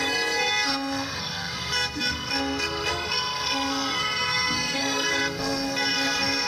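School bus horns honking as the buses pull out, several horns overlapping in one long continuous blare that cuts off suddenly near the end.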